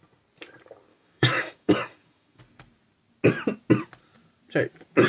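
A man coughing into his elbow: six short coughs in three pairs, starting about a second in.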